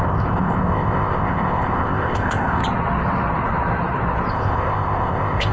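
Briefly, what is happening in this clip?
Red-rumped parrot nibbling a cookie held in its foot: scattered small crunching clicks from its beak, a few at a time with gaps between, over a steady background hiss.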